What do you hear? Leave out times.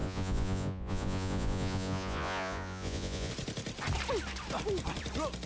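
Rapid automatic gunfire, a fast unbroken string of shots from more than one gun, with brief falling whistles scattered through it. The gunfire is edited in to stand for the Nerf blasters being fired in the fight.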